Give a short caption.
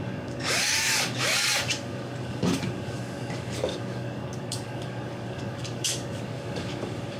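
Cordless drill with a screw bit driving screws into plastic chassis parts in two short runs, its motor pitch rising and falling each time. A sharp knock and a few light clicks follow.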